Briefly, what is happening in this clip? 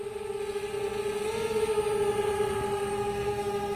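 DJI Spark quadcopter hovering under gesture control, its propellers giving a steady high whine that wavers slightly in pitch.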